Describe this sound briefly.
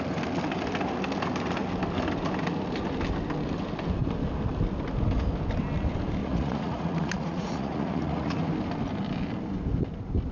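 Ride-on miniature railway locomotive, a model diesel shunter, running slowly along the track: a steady low drive hum under the rumble of wheels on rails.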